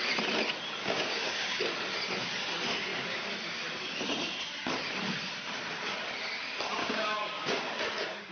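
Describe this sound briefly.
Two electric R/C monster trucks racing flat out, motors whining up in pitch and tyres rushing over a concrete floor, with sharp knocks as they hit the wooden jump ramps.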